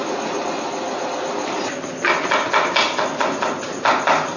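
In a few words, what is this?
knocking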